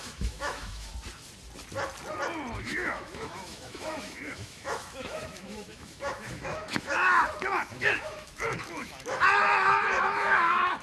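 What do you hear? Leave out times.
A man cries out in loud, drawn-out wordless yells while a patrol dog holds his padded bite sleeve.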